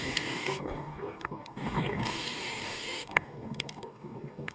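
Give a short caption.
Scuba regulator breathing underwater.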